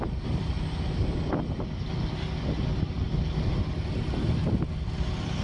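Wind buffeting the microphone of a moving vehicle over a steady low road rumble, with brief gusts now and then.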